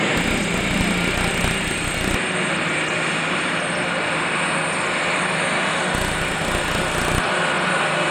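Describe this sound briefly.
Super Stock pulling tractor's alcohol-burning, turbocharged engine running flat out under load while dragging the weight sled.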